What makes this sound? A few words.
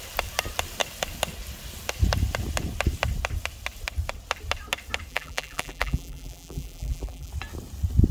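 turkey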